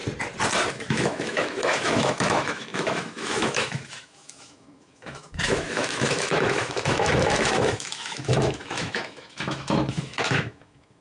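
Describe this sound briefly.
Unboxing sounds.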